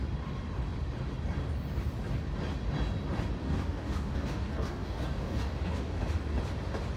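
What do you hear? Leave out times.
Freight cars of a long manifest train (tank cars, covered hoppers and boxcars) rolling past: a steady rumble of steel wheels on rail with clickety-clack over the rail joints, and a few brief faint wheel squeals.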